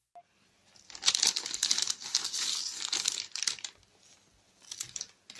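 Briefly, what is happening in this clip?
Crackling, rustling handling noise from hands on the camera and the plastic router.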